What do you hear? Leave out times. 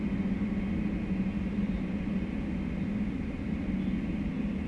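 Steady hum of airliner jet engines running at taxi power.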